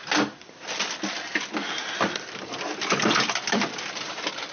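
Rustling and knocking of stuffed toys and clothes being handled, with a sharp knock about a third of a second in and a cluster of louder knocks about three seconds in.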